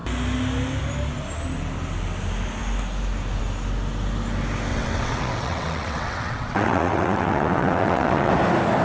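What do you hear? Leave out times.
Pierce Arrow XT fire engine's engine running as it drives past, across several spliced clips with sudden cuts.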